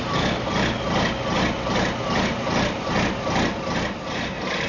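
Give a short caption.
Snowcat diesel engines.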